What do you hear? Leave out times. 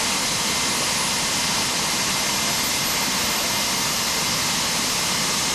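Rescue helicopter's turbine engines and rotor running on the ground ahead of take-off.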